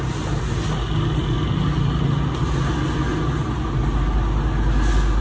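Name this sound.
background rumble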